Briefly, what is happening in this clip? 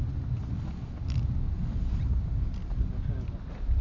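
Wind buffeting the microphone in a steady low rumble, with a few short scuffs and clicks from climbers' footsteps and trekking poles on snowy rock.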